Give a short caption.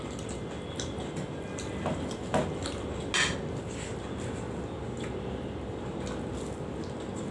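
Scattered light clinks and knocks of hands and food on stainless steel plates and bowls as two people eat rice and curry by hand.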